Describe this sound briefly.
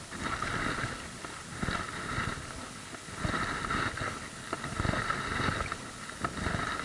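Wooden kayak paddle dipping into river water.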